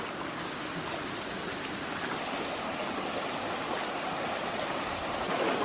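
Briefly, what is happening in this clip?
Stream water running over rocks.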